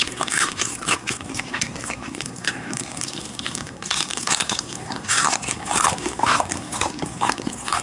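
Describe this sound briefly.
Crispy fried chicken drumstick being bitten into and chewed, its crumbly batter crunching.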